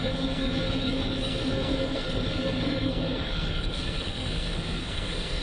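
Bus running, heard from inside the cabin: a steady rumble of engine and road noise. A low steady hum within it stops about three and a half seconds in.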